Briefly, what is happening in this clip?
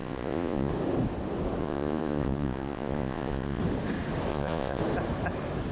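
Wind buffeting the microphone of a GoPro action camera over the steady wash of ocean surf breaking on a sandy beach.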